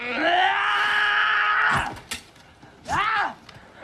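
A young man's long scream, rising at first and then held for about two seconds, followed by a shorter shout about three seconds in.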